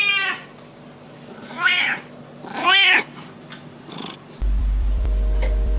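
A cat meowing three times, the third meow the loudest. A steady low hum starts about four and a half seconds in.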